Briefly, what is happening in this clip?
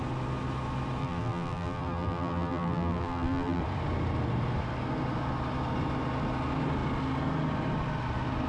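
Snowmobile engines running low and steady.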